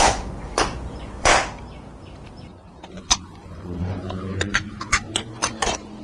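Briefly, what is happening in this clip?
Hammer striking a steel punch set in an old drill-press chuck, trying to drive out a rusted, stuck taper arbor.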